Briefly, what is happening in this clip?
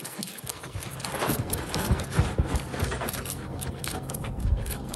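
A man shadow boxing with fast punches: a quick, irregular run of short, sharp noises from his rapid movement.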